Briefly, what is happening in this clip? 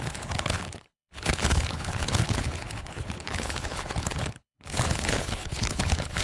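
Paper bag being handled.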